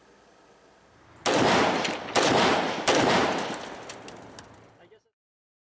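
Rapid gunfire from several guns, starting about one and a half seconds in with three loud surges of shots under a second apart, then thinning out and cutting off suddenly.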